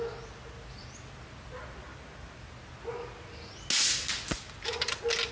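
A single shot from an Uragan 2 PCP air rifle about four seconds in, followed about half a second later by one sharp tick, then a quick run of metallic clicks as the cocking handle is worked to load the next slug.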